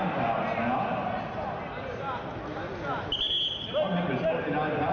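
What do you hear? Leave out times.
Echoing wrestling-tournament hall full of overlapping voices talking and calling out.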